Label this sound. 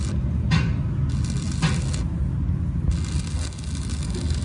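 metal scraping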